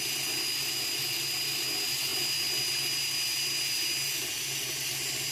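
Electric drill running steadily at its top speed, spinning the armature of a Miele MXT 40-66/2 washing-machine drum motor through a bit fitted into the shaft end. A steady whir with a thin high whine over a low hum.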